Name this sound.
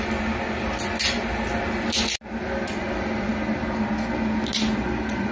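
nut shells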